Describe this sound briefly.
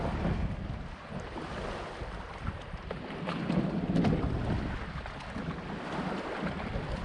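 Wind gusting and buffeting the microphone, with small waves lapping and splashing around a kayak.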